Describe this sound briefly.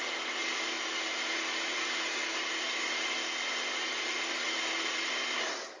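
Kärcher K2 electric pressure washer running steadily, its motor and pump whining over the hiss of the spray hitting a tiled floor. It is set to its lowest 'soft' pressure for spraying detergent.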